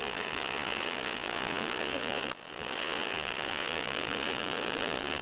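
Choppy lake waves washing and splashing, a steady rushing noise that drops out briefly about two and a half seconds in.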